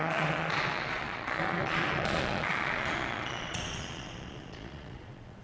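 Table tennis rally: about five sharp clicks of the ball off bats and table, each ringing on in an echoing hall, stopping about three seconds in.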